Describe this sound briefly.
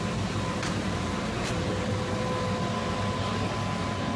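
Steady mechanical hum with a constant whine in it, from an unseen machine or engine running.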